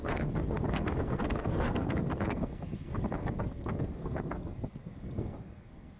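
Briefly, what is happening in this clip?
Strong lodos wind gusting over the microphone, a loud buffeting rumble.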